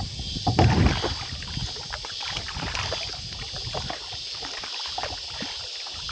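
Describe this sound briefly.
Water lapping and knocking against the plastic hull of a Hobie Passport 12 kayak.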